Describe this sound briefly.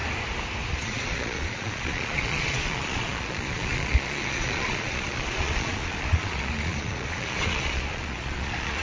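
Small waves washing onto a sandy beach.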